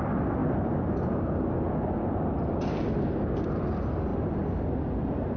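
McDonnell Douglas MD-81's two Pratt & Whitney JT8D-217 turbofans at climb power after takeoff: a steady, dense, low jet rumble. A brief hiss and a click come about two and a half to three seconds in.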